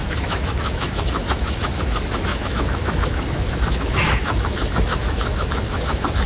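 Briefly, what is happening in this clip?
Several guinea pigs chewing and nibbling fresh grass: a dense, continuous run of fast, small crunching clicks.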